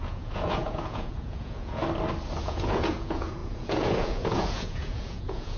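Someone moving about a small room: a few short knocks and rustles, like a cupboard or drawer being handled, over a low steady hum.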